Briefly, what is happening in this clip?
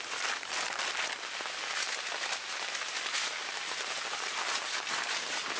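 Rain falling on a tent's fabric, heard from inside the tent: a steady, dense patter of many small drop impacts.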